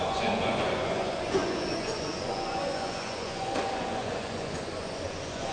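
Several 1/12-scale GT12 electric RC pan cars racing on a carpet track. Their motors whine, rising and falling as the cars pass, over steady tyre and drivetrain noise.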